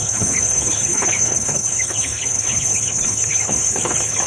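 Village chickens clucking from inside the coop, with scattered light clicks and rustles as the wire mesh is handled, over a steady high-pitched hiss.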